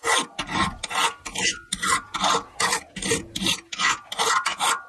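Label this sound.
file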